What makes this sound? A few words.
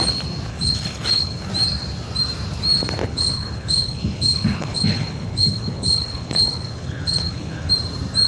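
bird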